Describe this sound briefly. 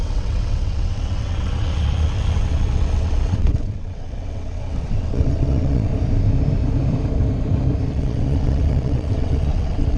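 Piper PA-28 Warrior's four-cylinder Lycoming engine and propeller droning steadily, heard from inside the cockpit.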